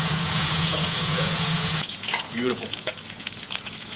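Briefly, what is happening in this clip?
Steak sizzling on a hot volcanic stone.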